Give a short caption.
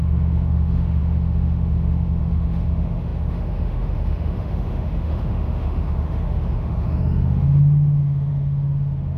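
Road noise heard from inside a vehicle cruising at highway speed: a steady low rumble of tyres and engine.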